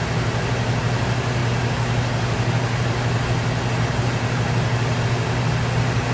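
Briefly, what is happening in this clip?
A steady low hum with an even hiss over it, unchanging throughout, like a fan or mains hum in the room.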